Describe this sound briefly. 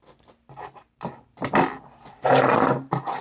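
Plastic packaging being handled and opened: a run of short scratchy rustles and crinkles.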